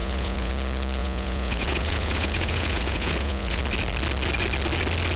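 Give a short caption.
Micro sprint car's 600cc motorcycle engine running at low revs while rolling slowly, heard from on board.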